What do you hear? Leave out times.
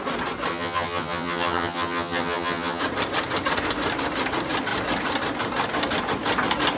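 Belt-driven chaff cutter chopping green fodder.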